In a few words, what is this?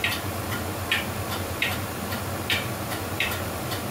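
ticking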